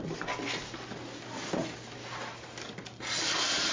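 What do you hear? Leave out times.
Cardboard shipping box and packing being handled: irregular rustling, scraping and knocks as a blender is worked out of the box.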